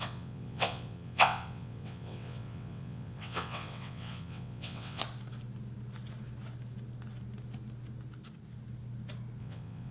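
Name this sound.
slime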